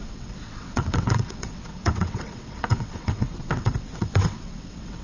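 Computer keyboard typing: scattered keystrokes, then one louder key press, the Enter key, about four and a half seconds in.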